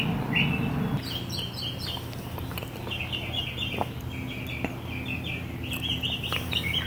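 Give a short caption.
Small songbirds chirping and singing, with short chirps and quick runs of repeated notes, over a low steady hum.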